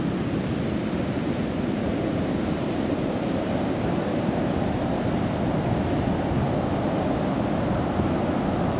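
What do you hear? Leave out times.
Heavy post-hurricane surf breaking and washing up the beach in a steady, continuous rush of water noise.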